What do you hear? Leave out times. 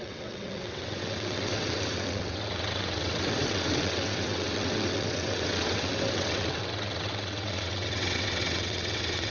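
Embroidery machine running steadily, its needle stitching fabric stretched in a hoop, with a low hum and a hiss.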